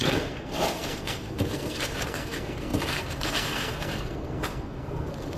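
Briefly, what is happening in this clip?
Scattered clanks and knocks of a hot dog cart being worked while orders are made up.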